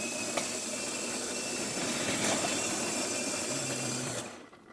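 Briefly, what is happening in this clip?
Jura Impressa S9 super-automatic espresso machine grinding beans for a test espresso after a tune-up for a grinder that had been jamming with beans.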